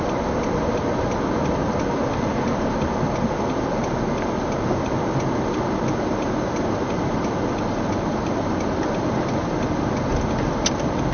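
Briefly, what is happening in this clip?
Steady road and engine noise of a 2010 Toyota Camry LE with its 2.5-litre inline-four, heard while driving.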